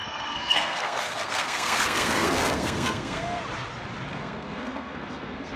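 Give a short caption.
F/A-18 Hornet jet fighter flying low overhead.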